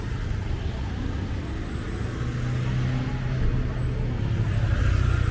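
Street traffic: motor vehicle engines running close by, a steady low rumble whose hum grows stronger about halfway through.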